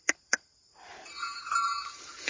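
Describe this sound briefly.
Insects buzzing steadily in the background.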